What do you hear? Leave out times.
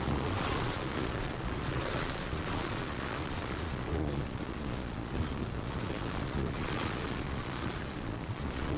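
Small ferry under way: water rushing and splashing along its hull, with wind blowing on the microphone and now and then a louder slap of water.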